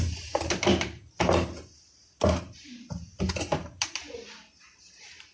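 Porthole door of a Candy CS 105 TXT R front-loading washing machine being handled: a string of knocks, thunks and clicks, about six over four seconds, with no motor running.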